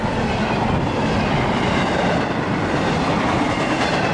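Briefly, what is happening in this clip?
A double-stack intermodal container freight train rolling past: the steady rumble of its well cars, with the wheels clacking in a regular repeating rhythm. The sound dips slightly a few times as the cars go by.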